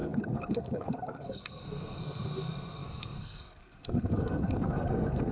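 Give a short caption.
Scuba diver breathing through a regulator underwater, close to the camera. Long exhalations send out rumbling, bubbling noise.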